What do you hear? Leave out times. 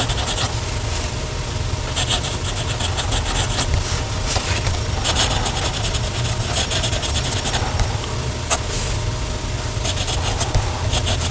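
TWSBI ECO fountain pen's steel nib scratching faintly across smooth Clairefontaine paper in continuous cursive strokes, over a steady low hum.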